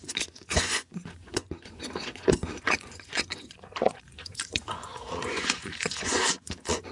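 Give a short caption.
Close-miked eating: a person biting into and chewing soft cheeseburgers with melted cheese, in a dense run of irregular wet smacks and clicks.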